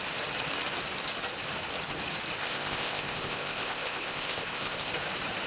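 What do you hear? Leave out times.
Heavy thunderstorm rain pouring onto a flooded street.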